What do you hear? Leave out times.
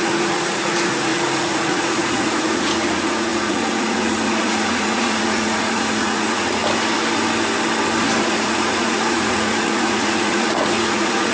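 Milkotek-Hommak yogurt bucket filling machine running: a steady mechanical whir with a low hum and a few faint clicks.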